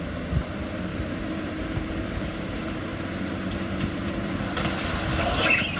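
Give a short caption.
Heavy diesel construction machinery running.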